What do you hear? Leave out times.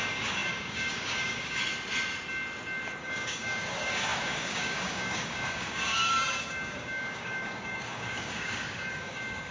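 Double-stack container train rolling past close by: a steady rumble of steel wheels on rail with clicks and knocks over the rail joints, and a steady high-pitched squeal running throughout.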